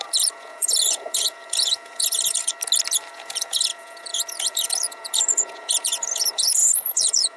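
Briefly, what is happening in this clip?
Crinkly rustling of paper pages being handled and turned, in quick irregular bursts.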